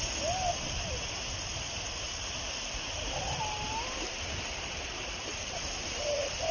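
Beach ambience: a steady hiss with wind rumbling on the microphone, and a few faint, short rising-and-falling calls.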